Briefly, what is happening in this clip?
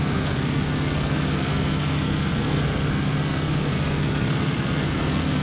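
Stearman biplane's radial engine and propeller running steadily in level flight, one unbroken loud drone.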